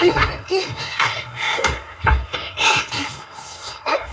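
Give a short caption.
A young boy's voice making short sung and babbled sounds while he dances and jumps.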